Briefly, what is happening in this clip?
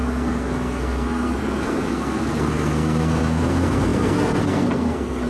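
Toyota Land Cruiser's engine working off-road, heard from inside the cabin.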